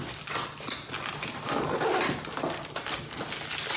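Plastic packaging on first-aid items crinkling and rustling as they are handled, with a few light clicks and knocks in between.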